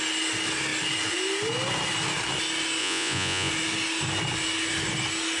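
Electric hand mixer running at a steady speed, its beaters whisking cake batter in a plastic bowl.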